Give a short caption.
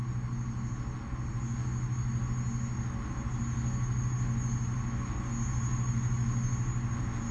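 Experimental noise drone.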